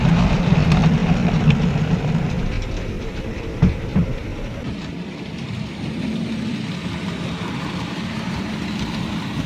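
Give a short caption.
Model railway train running on its track, heard from a miniature camera riding aboard: a steady rattle and rumble of wheels on rail, with many small clicks.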